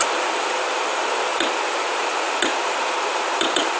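Computer mouse clicks: about half a dozen short, sharp clicks spaced out over a few seconds, two of them in quick succession near the end, over faint steady room noise.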